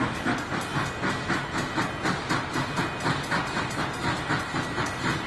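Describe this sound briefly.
CNJ 113, a 0-6-0 anthracite-burning steam locomotive, working with a rhythmic beat over a steady hiss of steam.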